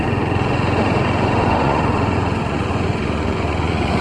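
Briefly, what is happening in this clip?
Motorcycle engine running steadily at an even cruising speed, heard from on the bike, with a constant low drone and road noise.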